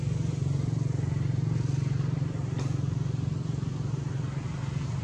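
A motor running steadily with a low, even drone, and one short click about two and a half seconds in.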